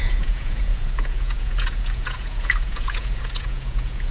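Light, scattered clicks and taps of a yellow plastic bait bucket and its rope being handled, over a steady low rumble.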